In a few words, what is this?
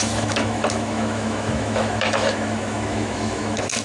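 plastic toys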